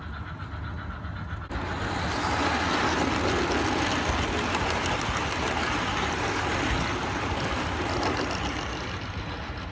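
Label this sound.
model train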